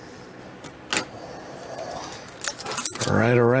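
Crinkly plastic wrapper of a trading card pack being handled and opened, with a few sharp clicks, the loudest about a second in.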